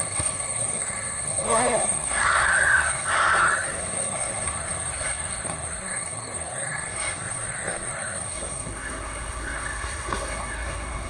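A crow cawing, a few harsh caws in a cluster about two to four seconds in.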